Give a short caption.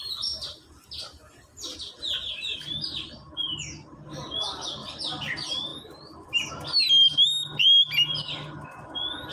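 Caged Oriental magpie-robin (Kacer) singing.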